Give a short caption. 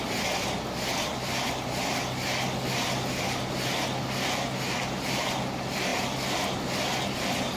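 A car driving steadily along an open road, heard from inside the cabin: a constant low engine hum under road and wind noise.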